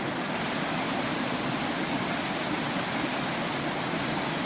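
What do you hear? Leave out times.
Small waterfall pouring over rocks: a steady, even rush of falling water.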